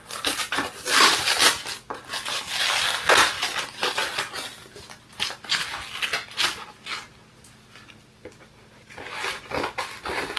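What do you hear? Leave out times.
Scissors cutting into a cardboard box, with snips, crackling and tearing of the cardboard and packaging in irregular bursts and a couple of short pauses.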